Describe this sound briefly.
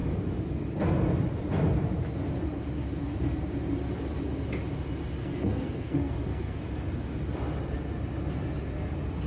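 Steady railway-depot rumble around a VL10 electric locomotive.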